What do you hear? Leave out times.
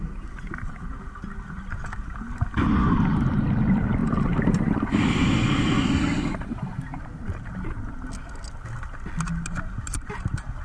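Scuba diver breathing through a regulator underwater.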